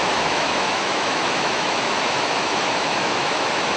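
The Rhine Falls roaring: a heavy mass of white water crashing over and around the rocks, an even, unbroken rushing noise.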